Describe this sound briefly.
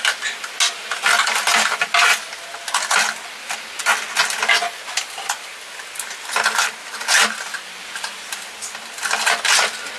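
Irregular clicks, taps and light knocks of a translucent plastic box and plastic offcuts being handled and pressed together on a workbench.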